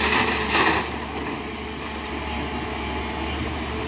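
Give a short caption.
JCB 205 tracked excavator's diesel engine running steadily under load while the machine digs earth and swings its bucket, with a humming tone that comes and goes as the hydraulics work. Several sharp knocks and clatters of the bucket and soil cut through.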